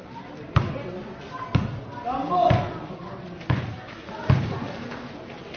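A basketball being dribbled on a hard court, five slow bounces about a second apart, with players' voices and a shout in the background.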